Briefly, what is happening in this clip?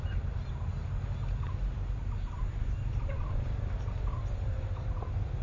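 Outdoor ambience: a steady low rumble.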